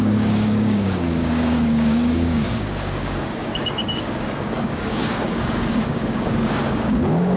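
Sea-Doo GTI jet ski's three-cylinder four-stroke Rotax engine running steadily, then easing off about three seconds in, leaving mostly water spray and wind noise on the microphone, before it revs up again with a rising pitch near the end.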